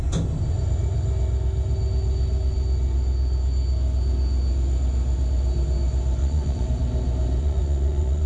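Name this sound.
diesel locomotive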